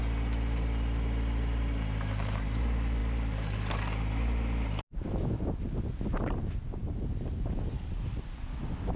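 Bobcat micro excavator's engine running steadily while digging a footing trench. It cuts off suddenly just over four and a half seconds in, and gusty wind buffets the microphone from then on.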